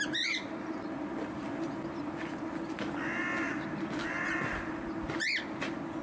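Birds calling: a quick pair of sharp high calls near the start, two longer harsh calls in the middle, and another sharp call near the end, over a steady low hum.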